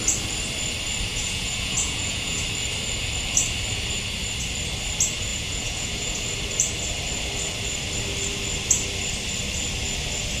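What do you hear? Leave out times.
Crickets trilling steadily at a high pitch.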